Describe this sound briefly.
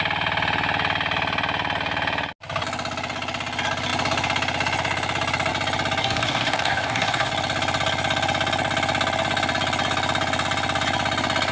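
Small 9 hp walk-behind power tiller engine running steadily under load while its rotary tines churn the soil, with a fast rattling firing beat.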